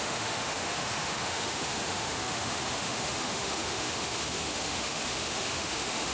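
Steady rushing of Tangle Falls, a tiered waterfall spilling over rock ledges.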